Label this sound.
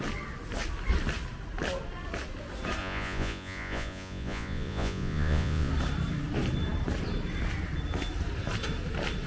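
footsteps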